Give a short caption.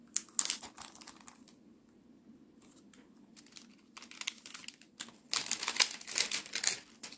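Clear plastic packaging sleeve crinkling as a stack of paper collage cards is slid out of it and handled, in several irregular bursts.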